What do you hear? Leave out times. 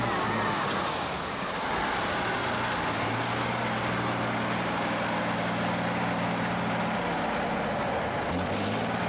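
Off-road truck's diesel engine working hard over terrain.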